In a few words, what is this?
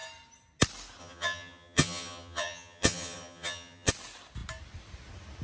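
gunshots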